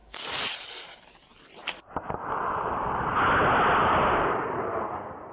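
Paired small model rocket motors firing under a rocket-powered ejection seat: a short loud burst of rocket noise, a sharp crack about one and a half seconds in, then a long rushing hiss that swells and fades.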